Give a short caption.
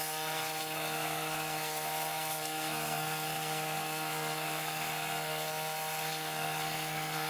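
Petrol brush cutter fitted with a cutting disc.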